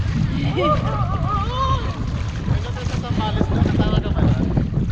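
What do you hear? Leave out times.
Wind buffeting the microphone in a steady low rumble over shallow sea water.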